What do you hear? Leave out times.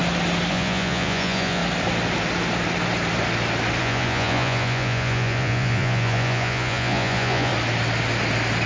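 A steady low engine-like drone over the wash of small waves on the shore.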